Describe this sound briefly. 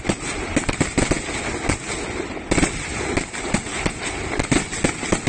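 Fireworks display: aerial firework shells bursting in a rapid, near-continuous run of bangs.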